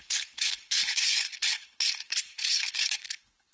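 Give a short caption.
Loose plastic LEGO bricks clattering and rattling as a hand rummages through them in a plastic tray.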